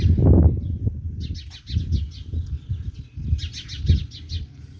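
Small birds chirping in quick high runs, over irregular low rumbling bumps that are the loudest sound.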